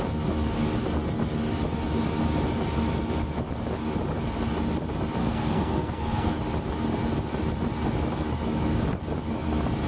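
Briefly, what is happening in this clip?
An SJX 2470 jet boat's engine running at a steady cruise, heard from inside the cabin, with a constant rush of wind and water over it.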